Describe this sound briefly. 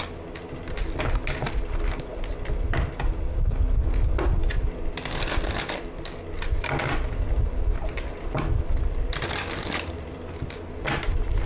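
A tarot deck being shuffled by hand: irregular clicks and taps of cards against each other and the table.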